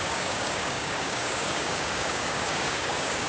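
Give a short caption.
Water rushing and splashing over the rocks of a small mountain forest stream, a steady loud hiss.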